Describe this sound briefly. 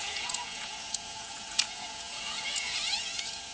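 Hands handling and rubbing a polished Yamaha RX100 aluminium engine side cover on a workbench: scattered light clicks and scrapes over a faint steady hum, with a few short chirps in the background.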